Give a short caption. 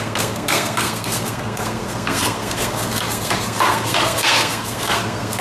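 Steel spatulas chopping and scraping on a frozen cold plate, working crushed Oreo cookies into liquid cream base for rolled ice cream.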